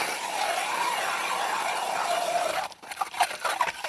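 A 110 mm Nero hand ice auger with semicircular blades cutting into wet ice: a continuous grinding scrape for about three seconds, then a few uneven scrapes that die away near the end.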